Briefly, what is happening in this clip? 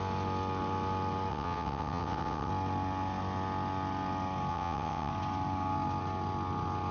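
Small engine of a backpack-mounted power tool running steadily at high speed.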